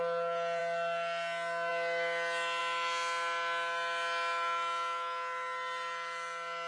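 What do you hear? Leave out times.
ACA Allertor 125 tornado siren sounding a loud, steady-pitched tone while its horn rotates.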